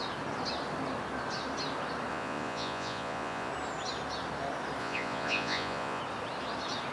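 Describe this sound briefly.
Dawn chorus of many small birds chirping over a steady outdoor hiss.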